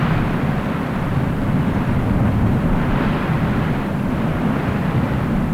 Mospalomas dunes, under the sand
hydrophones buried in the sand of dunes
San Bartolomé de Tirajana, Las Palmas, Spain, 29 January 2017, ~14:00